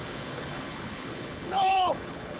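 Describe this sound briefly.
A man's excited exclamations.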